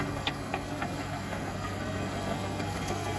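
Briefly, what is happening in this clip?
Komatsu D85EX crawler dozer's diesel engine running steadily under load, growing louder as the machine comes closer, with clatter from its steel tracks.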